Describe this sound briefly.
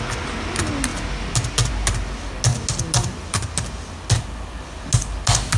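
Typing on a laptop keyboard.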